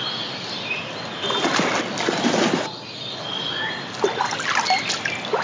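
Water splashing in an otter pool as fish land and otters swim after them: a burst of splashing about one and a half seconds in, then lighter, crackly splashes near the end. A bird gives two short calls in the background.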